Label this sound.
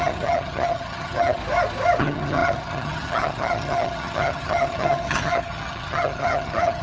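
dog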